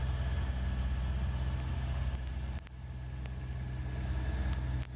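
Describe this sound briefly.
Solo Express diesel multiple unit's engines running with a steady low drone.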